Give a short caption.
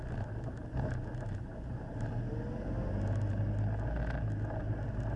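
Steyr-Puch Haflinger's air-cooled flat-twin engine running under load on a steep, rutted dirt climb, heard from on board, its pitch rising and falling a few times.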